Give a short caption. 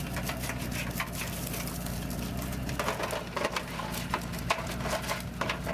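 Quick crackling and clicking from freshly caught live shrimp kicking in a bucket of water, over a steady low hum.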